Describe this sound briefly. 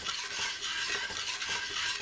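Coffee beans being stirred as they roast in a ceramic pot: a steady, dense rattle of many small clicks and scrapes that runs without a break.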